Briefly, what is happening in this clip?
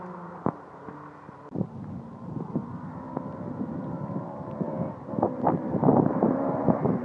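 Rally car engines on a wet stage: one car approaches revving hard through gear changes.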